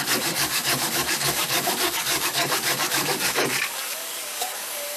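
Small hand saw cutting through a wooden branch with quick back-and-forth strokes, about four a second, stopping about four seconds in.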